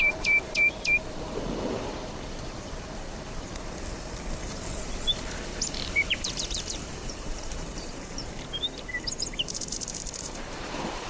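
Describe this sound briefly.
Birdsong.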